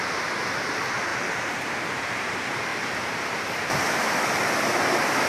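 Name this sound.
stream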